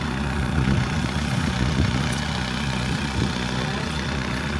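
A vehicle engine idling: a steady low rumble, with faint voices near the end.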